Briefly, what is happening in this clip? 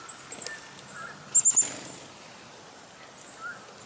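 A distant flock of birds calling continually.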